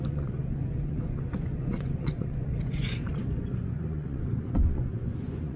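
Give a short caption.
Tabby cat licking creamy puree treat from a squeeze tube, making faint repeated small clicks of mouth and tongue.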